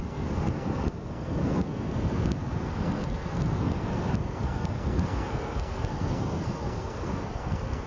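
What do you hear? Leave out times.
Steady rush of wind and road noise on a helmet camera's microphone while riding a motor scooter at speed.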